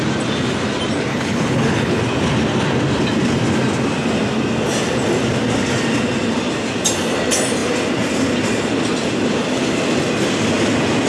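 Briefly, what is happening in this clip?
Freight train rolling past at close range.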